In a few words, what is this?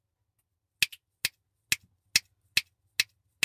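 hand clicks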